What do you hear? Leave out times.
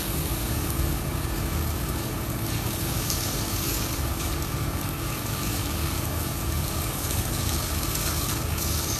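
Diced chicken sizzling steadily on an electric flat-top griddle, over a steady low hum.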